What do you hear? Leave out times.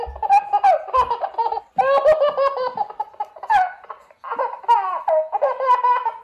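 Toy baby doll playing recorded baby laughter, giggling over and over in bouts with short breaks between them. The sound is thin, with no low end.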